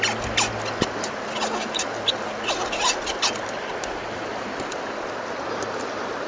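Fishing line being wound by hand onto a 16 oz Nalgene bottle hobo reel, with quick squeaks and clicks for the first three and a half seconds, over the steady rush of a stream that is then all that remains.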